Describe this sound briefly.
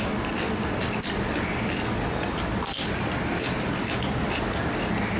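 Biting into and chewing raw cucumber.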